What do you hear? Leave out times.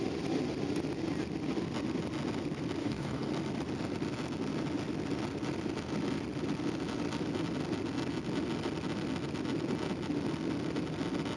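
Steady cabin rumble of a jet airliner taxiing on the ground, its engines running evenly with no rise in thrust.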